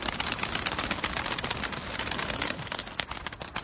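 Domestic pigeons' wings flapping and clapping as a flock comes down and lands, a dense, rapid crackling clatter.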